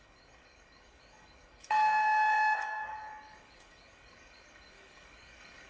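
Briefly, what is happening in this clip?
Steam whistle of Strasburg Rail Road No. 90, a 2-10-0 steam locomotive, sounded in two blasts.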